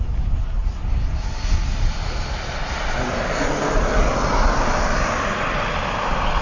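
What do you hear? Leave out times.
The turbine engine of an RC scale Yak-130 jet whines while the model taxis on the runway, with wind rumbling on the microphone.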